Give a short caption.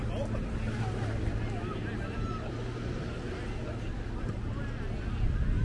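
Beach ambience.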